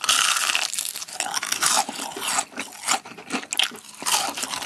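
Crispy fried chicken coating, re-crisped in an air fryer, crunching as it is bitten and chewed: a rapid run of crunches.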